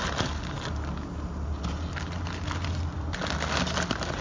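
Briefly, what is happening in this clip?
Plastic instant-noodle packets crinkling as they are torn open and handled by hand, a dense run of sharp crackles.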